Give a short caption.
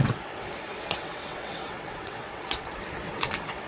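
Sleeved photocards handled and slid into the clear plastic pocket pages of a ring binder.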